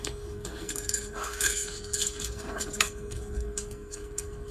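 Small metal binder rings clinking and clicking as they are handled, light scattered clicks with one sharper click about three seconds in.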